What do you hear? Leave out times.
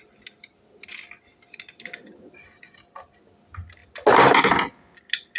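Small plastic model railway coach parts, body shell and wheeled underframe, clicking and knocking as they are handled and fitted together.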